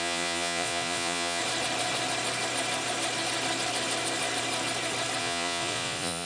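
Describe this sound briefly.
Metal lathe running steadily while a cut is fed by hand.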